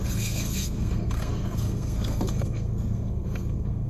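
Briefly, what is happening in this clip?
Steady low hum inside a car's cabin.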